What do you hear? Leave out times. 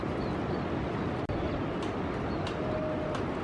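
Ocean surf breaking on a reef, a steady wash of noise with a few faint clicks.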